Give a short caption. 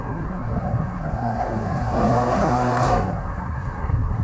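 2017 Maserati Levante's engine and exhaust running at road speed over a steady low rumble.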